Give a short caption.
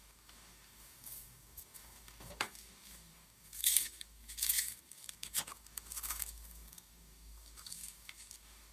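Hard plastic toys handled close up: scattered clicks, taps and clacks of plastic.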